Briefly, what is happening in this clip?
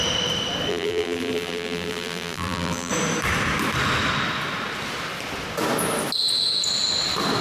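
Basketball bouncing on a wooden gym floor, mixed with short high-pitched sneaker squeaks and players' voices, echoing in a large hall.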